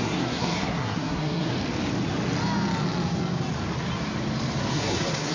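Stock cars and pickup trucks racing, several engines running and revving at once in a loud steady mix with pitches rising and falling.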